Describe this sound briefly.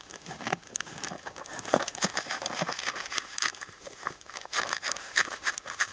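Horse eating from a hand-held plastic bowl: irregular crunching and rustling of its muzzle and teeth in the feed and against the plastic.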